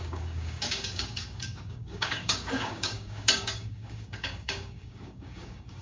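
Pant hanger clips clicking and rattling as they are fastened onto the edges of curtains, in a string of irregular small clicks with the sharpest about three seconds in. A low steady hum runs underneath.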